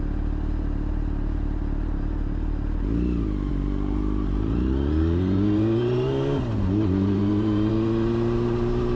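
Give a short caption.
Yamaha FZ6 inline-four engine running steadily.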